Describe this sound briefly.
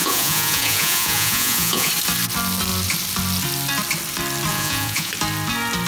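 Quail sizzling as it fries in melted butter in a large aluminium wok, with a metal spatula stirring and scraping, and now and then clicking, against the wok.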